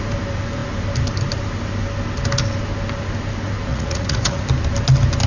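Laptop keyboard typing: faint, scattered keystrokes in small irregular clusters as a short command is entered.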